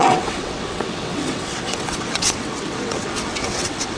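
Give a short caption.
A hard object set down or knocked.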